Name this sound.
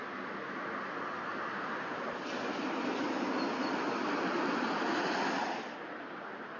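traffic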